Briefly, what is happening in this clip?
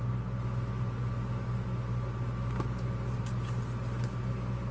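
Steady low mechanical hum, like a fan or air conditioner running in a small room, with a few faint taps and rustles of paper cards being handled.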